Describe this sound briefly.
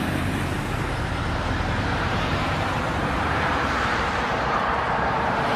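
Steady engine and road noise inside a car driving at highway speed, as picked up by a dashcam.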